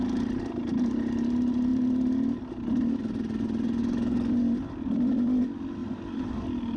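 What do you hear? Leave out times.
Off-road motorcycle engine running at low revs while riding a downhill singletrack.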